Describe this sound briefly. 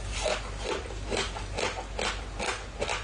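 Crunching and chewing of a frozen sheet of passion fruit pulp and seeds.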